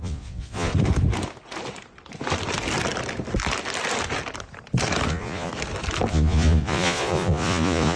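Silver reflective padded board bag crinkling and rustling loudly as it is handled, in several stretches with short pauses between and a few knocks from the board being moved.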